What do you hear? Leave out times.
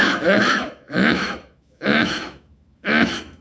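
A man in a coughing fit right after a drag on a cigarette.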